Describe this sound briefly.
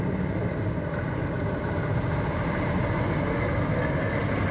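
Fire engine's engine and tyres, growing steadily louder as the truck approaches and drives past close by, with no siren.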